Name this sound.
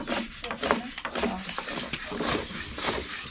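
rolling pin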